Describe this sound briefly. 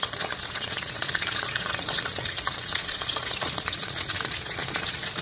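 Battered chicken strips deep-frying in hot oil in a stainless steel pan.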